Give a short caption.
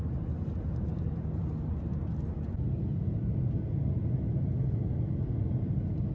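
Steady low rumble of a jet airliner's cabin in cruise flight.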